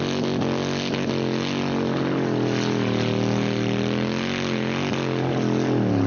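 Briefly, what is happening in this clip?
Big lifted mud truck engines running at high revs while the trucks churn through deep mud on oversized tractor tires.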